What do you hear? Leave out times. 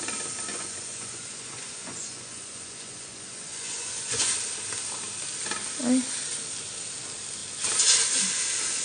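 Chicken pieces going into a pot of onions and vegetables frying in hot oil.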